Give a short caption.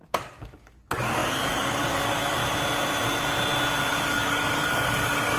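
Plastic clacks and knocks as a small food processor's bowl and lid are set in place.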